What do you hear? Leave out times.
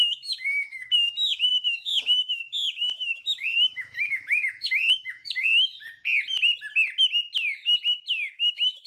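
Chinese hwamei singing a fast run of varied notes that rise and fall in pitch.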